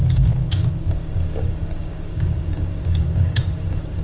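A few faint, irregular computer mouse clicks over a low, steady hum.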